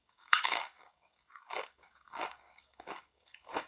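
A tortilla chip bitten off with a sharp crunch about half a second in, the loudest sound here, then chewed with four more crunches at even spacing, roughly every two-thirds of a second.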